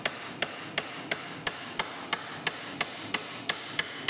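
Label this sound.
hammer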